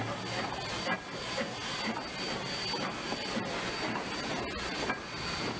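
Steam locomotive 2141, a 2-8-0 Consolidation, hissing steam as it pulls its passenger coaches past. Irregular knocks come about twice a second as the train rolls by.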